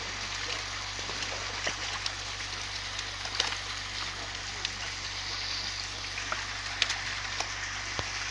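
Water pouring from a pipe into a concrete fish pond, a steady rushing splash, with a few sharp splashes and knocks from live fish being handled in a water-filled plastic basin.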